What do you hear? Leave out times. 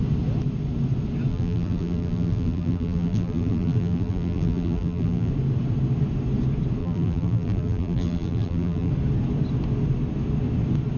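Steady low roar of an Airbus A330's jet engines and rushing air, heard from inside the passenger cabin during the climb after take-off.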